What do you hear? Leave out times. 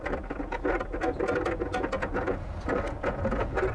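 A screwdriver backing out the cover screws of a plastic electrical enclosure: a run of small, irregular clicks and scratchy scrapes.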